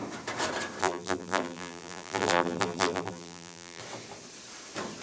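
Thin sheet-metal patch panel being pushed and shifted against a steel wheel well, rattling and scraping in irregular clanks and knocks. It goes quieter about three and a half seconds in.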